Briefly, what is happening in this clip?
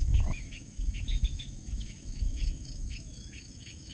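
Chorus of insects, a steady high-pitched drone, with birds chirping over it now and then.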